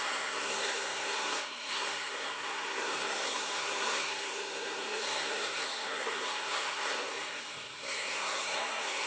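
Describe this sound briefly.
Wood lathe running while a carbide turning tool cuts a spinning pen blank of green-dyed stabilized wood: a steady scraping hiss of the cut over the hum of the lathe motor.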